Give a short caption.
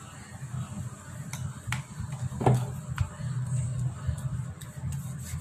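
A few light clicks and taps from hands patting and rubbing face cream into the face and neck.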